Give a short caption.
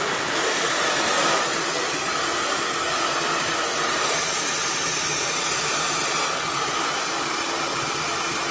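Handheld hair dryer running steadily, blowing air into a freezer compartment to melt the built-up ice.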